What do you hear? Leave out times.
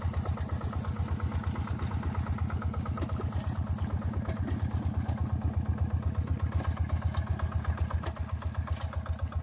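Two-wheel hand tractor's single-cylinder diesel engine running steadily with a fast, even pulse while it pulls its cage wheels and harrow through flooded paddy mud.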